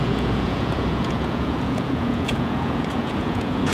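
Steady outdoor street ambience: an even rushing background noise, with a few faint sharp clicks.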